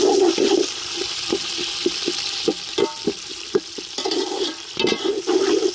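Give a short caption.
Sliced onions and whole spices frying in hot oil in a metal pot.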